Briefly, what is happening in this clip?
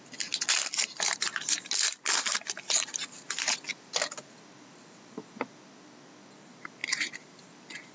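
A trading-card pack wrapper being torn open and crinkled.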